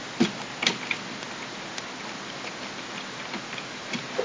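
Computer keyboard typing: a handful of faint, scattered keystroke clicks, a few close together about a second in and a couple more near the end, over near silence.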